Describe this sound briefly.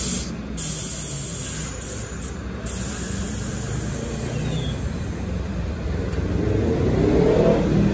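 An R62A subway train rolling slowly along elevated track and gathering speed, its rumble growing louder throughout.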